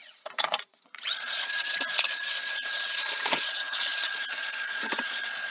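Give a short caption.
Milwaukee wet/dry shop vacuum sucking up sawdust through its hose.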